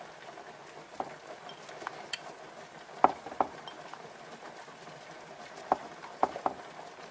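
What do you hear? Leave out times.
Scattered light clicks and taps of sliced mushrooms being picked from a bowl and set down in a ceramic baking dish, over a low steady kitchen hum.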